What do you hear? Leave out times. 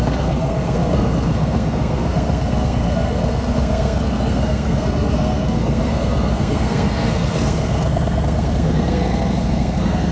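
Motorcycle engine running at a steady, unchanging pitch.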